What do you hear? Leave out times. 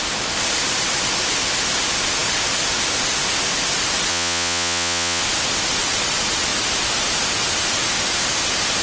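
A pure sine-wave test tone at 11,398 Hz, a single steady high-pitched whine held at constant loudness.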